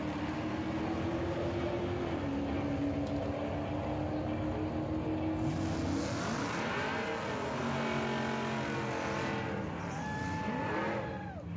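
Drag cars' engines revving hard at the starting line during a smoky burnout. The pitch is held high for long stretches, then shifts up and down with a rushing hiss from about halfway, and falls off sharply near the end.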